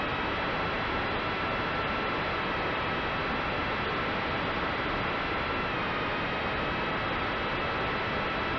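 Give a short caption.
Motor and propeller of an FPV model aircraft, heard from the onboard camera: a steady high whine over loud wind rush.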